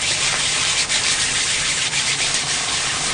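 Steady rubbing and scrubbing of a hand-held plastic agitator over wet wool felt: firm friction to felt the layers together.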